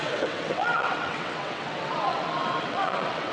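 A short laugh close by, then faint voices chattering, echoing in a large gymnasium.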